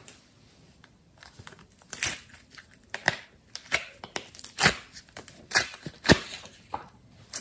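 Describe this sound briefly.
Glossy slime being pressed, stretched and kneaded by hand, giving a sticky crackling and clicking.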